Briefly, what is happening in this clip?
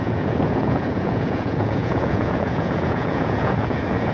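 Fast-running express train heard from its open doorway: a steady rush of wind on the microphone over the rumble of wheels on the rails.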